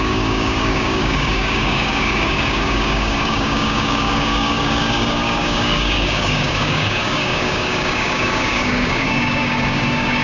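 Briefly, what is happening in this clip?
A Subaru BRZ's stock, naturally aspirated 2.0-litre flat-four engine at racing pace, heard from inside the cabin under hard acceleration. Its pitch climbs slowly, with a few sudden drops, over steady road and wind noise.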